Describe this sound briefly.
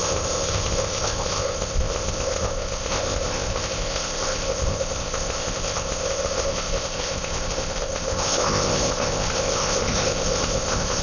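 Dog sled runners sliding over packed snow.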